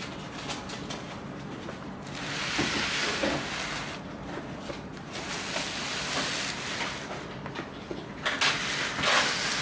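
Cardboard firework cake box being turned and slid by hand on a cloth-covered table: two stretches of rustling scraping, then a few sharp knocks near the end.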